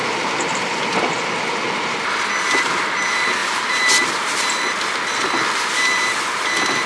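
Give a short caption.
Inside the cab of a kei van driving on snow-covered roads.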